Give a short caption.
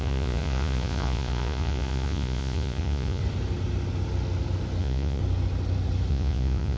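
Piston engine and propeller of a single-engine light aircraft taxiing at low power: a steady, loud, low drone.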